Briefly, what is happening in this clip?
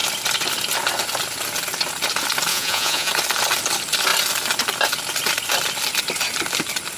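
Egg-coated beefloaf frying in oil in a pan: a steady sizzle with scattered clicks and scrapes of a utensil against the pan.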